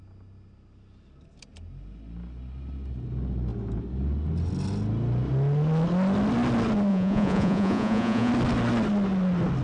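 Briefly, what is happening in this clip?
VW Lupo fitted with a 1.8-litre turbocharged four-cylinder and a Garrett GT30 turbo, running loud and revving up and down again and again.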